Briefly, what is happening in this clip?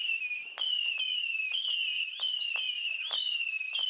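Firework missile box (whistling missile battery) firing.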